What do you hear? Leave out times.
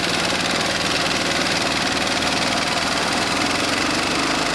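Tracked snowblower with a four-stroke Mitsubishi engine running steadily under load while its auger and impeller throw snow out of the chute, a dense rushing noise over the engine note.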